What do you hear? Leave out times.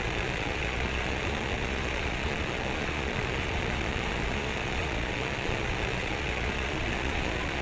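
Fountain water falling and splashing steadily into its pool, a constant rushing splash.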